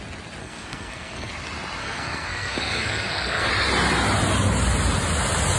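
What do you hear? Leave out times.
A car driving through deep floodwater, its tyres throwing up a heavy spray.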